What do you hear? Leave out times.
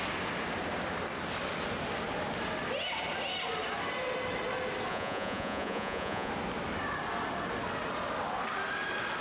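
Ice hockey game sound in a large, mostly empty arena: a steady wash of rink noise with players' distant shouts and calls.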